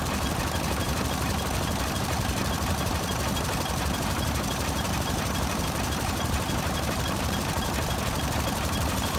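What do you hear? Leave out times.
A vintage stationary engine running steadily while driving a water pump.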